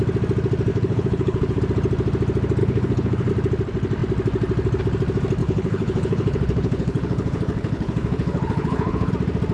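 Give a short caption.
Small engine of a wooden outrigger boat running steadily, a constant mid-pitched drone.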